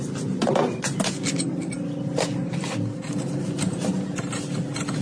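Hand tools and a metal loudspeaker frame being handled on a workbench: a few sharp clicks and knocks as pliers are set down and the frame is moved, the loudest about a second in, over a steady low hum.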